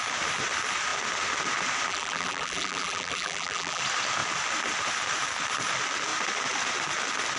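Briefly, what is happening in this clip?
Steady rain pattering close by, over the rush of a river in flood, with a faint steady high chirping underneath.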